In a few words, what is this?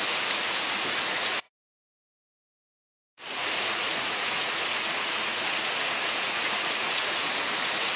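rain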